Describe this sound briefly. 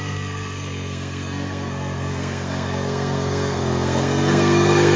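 Tao Tao 200cc ATV's single-cylinder four-stroke engine revving up and down as the quad is driven through snow.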